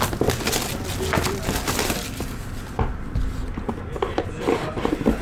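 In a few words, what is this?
shrink wrap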